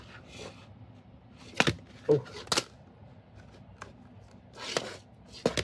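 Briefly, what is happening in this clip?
Plastic CD jewel case handled on a table: a few sharp clacks as it is picked up, turned over and set down, with soft rubbing and sliding between them.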